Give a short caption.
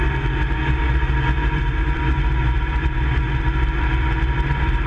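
Nissan Skyline 2000 GT-R (KPGC10) S20 twin-cam straight-six running hard on track, heard from inside the cabin.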